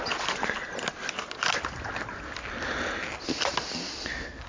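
Dry reeds and cattails rustling and crackling as someone pushes through them, with sharp snaps, the loudest about one and a half seconds in and again near four seconds.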